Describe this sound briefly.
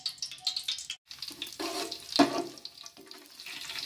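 Hot oil sizzling and crackling as whole spices fry in a large aluminium pot, with a metal slotted spatula scraping and knocking against the pot.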